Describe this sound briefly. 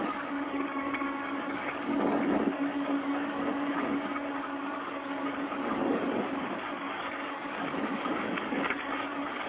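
Open space-to-ground radio channel with no one talking: a steady, muffled hiss and crackle, with a low hum that cuts in and out several times.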